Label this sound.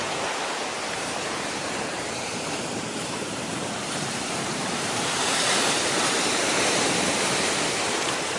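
waves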